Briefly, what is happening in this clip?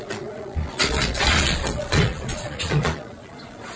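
A clothes drying rack rattling and knocking as a cat climbs over its rails: a string of irregular knocks and clatters.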